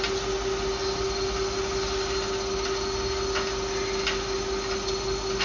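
Thyristor-driven DC motor running steadily at about 1000 rpm: a constant hum with a steady high tone through it, and a few light clicks. Tacho-generator feedback holds the speed while the mechanical load is eased off.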